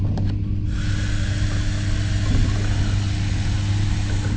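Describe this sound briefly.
Water running from a wall tap into a plastic jug held under it at a sink.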